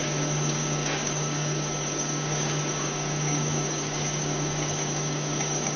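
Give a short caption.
Steady low electrical hum and a thin high whine of room tone, with a few faint ticks from small parts being handled on a workbench.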